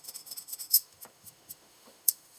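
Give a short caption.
Very fine metal file scraping in short repeated strokes across hardened white epoxy filler on the rim of a porcelain vase, levelling the fill with the surrounding surface.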